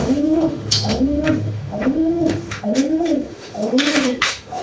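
A dove cooing: a steady run of short coos, each rising and falling in pitch, about two a second. Brief scuffing and rustling near the end as a person moves and crouches.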